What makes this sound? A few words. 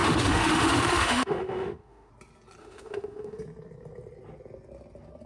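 blender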